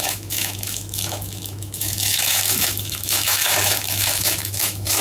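Thin plastic wrapping crinkling in the hands as a small packet of balloon-kit tape is unwrapped. The crinkles are sparse at first and come thicker from about halfway through.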